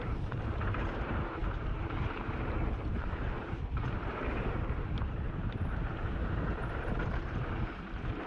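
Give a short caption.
Wind rushing and rumbling over a GoPro's microphone as a mountain bike rolls fast down a dirt trail, with frequent knocks and rattles from the bike over bumps.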